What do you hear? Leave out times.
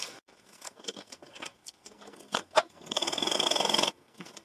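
Hand-tool work on a bolt in an engine bay: a 10 mm wrench scraping and clicking against metal fittings.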